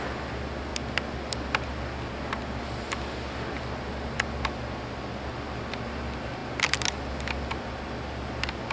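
Scattered sharp clicks and clacks, with a quick cluster of several about six and a half seconds in, over a steady hiss and low hum.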